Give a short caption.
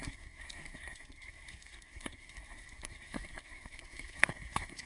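Ellsworth Evolve mountain bike riding fast down a dirt singletrack.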